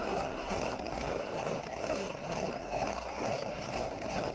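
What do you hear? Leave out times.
Shielded metal arc (stick) welding with an E6010 electrode on steel plate: a steady, loud crackling hiss of the arc.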